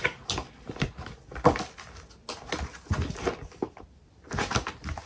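Scattered soft rustles and light knocks from cardboard and paper items being handled and set down, faint throughout.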